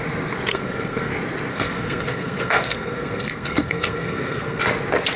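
Close-up eating sounds of someone chewing and gnawing a fried chicken drumstick: scattered wet smacks and small crisp clicks, more of them in the second half, over a steady background hiss.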